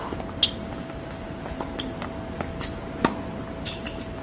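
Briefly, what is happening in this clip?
Tennis rally on a hard court.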